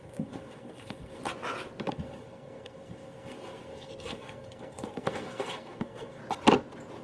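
Cardboard and paper being handled on a tabletop: rustles, slides and light taps as a cardboard disc is turned and pressed down, with one louder knock near the end. A faint steady hum runs underneath.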